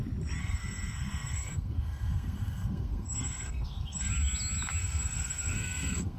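Hydraulic pump and servos of a 1/16 RC excavator conversion whining in three bursts as the boom and bucket are worked, each burst starting and stopping abruptly. A sharp click comes about five seconds in, over a steady low rumble.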